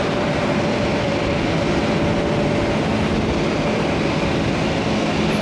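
Airbus A380's four jet engines on final approach, a steady rumble with a faint steady whine that fades about two and a half seconds in.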